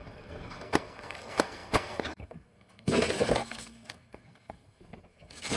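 Car tyre rolling over and crushing objects on asphalt. A few sharp snaps in the first two seconds are followed by two loud crackling crunches, one about three seconds in and one near the end, as packaging and foil-wrapped items are flattened.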